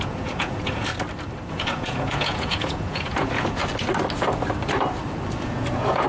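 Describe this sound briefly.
Metal hand tools clinking and clattering against engine parts.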